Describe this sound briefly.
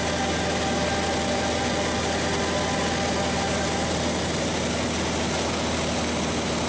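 Single-engine light aircraft's engine and propeller running at a steady cruise drone, heard from inside the cockpit.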